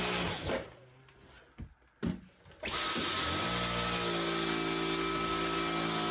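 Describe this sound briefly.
Dyson V11 Absolute cordless stick vacuum running in auto mode with its main brush head on a rug: a steady motor hum with a high whine.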